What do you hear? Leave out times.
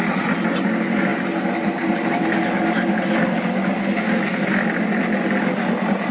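Harbor Freight 1-1/4 cubic ft portable electric cement mixer running steadily, its drum turning a load of concrete mix.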